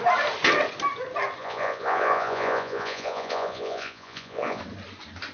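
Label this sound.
dog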